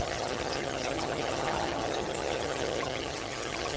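Steady trickling, flowing water, with faint droplet-like ticks over it.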